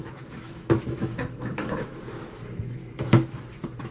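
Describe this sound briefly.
A cardboard shipping box being opened by hand: packing tape torn off and the flaps pulled open, giving irregular sharp knocks and crackles of cardboard with a few longer rasping tears.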